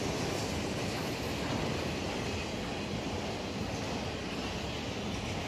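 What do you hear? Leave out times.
Freight train of enclosed autorack cars rolling past at close range.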